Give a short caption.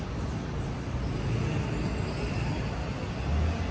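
City street traffic.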